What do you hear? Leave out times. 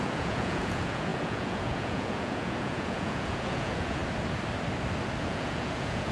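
Heavy ocean surf breaking, a steady deep rush of waves with no pauses, mixed with wind.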